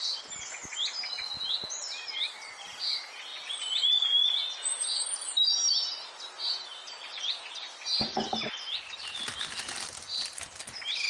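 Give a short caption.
Small birds chirping and singing continuously.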